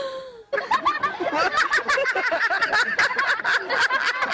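A brief wailing cry. Then, starting abruptly about half a second in, a crowd of many people laughing together, a dense, continuous wash of overlapping laughter.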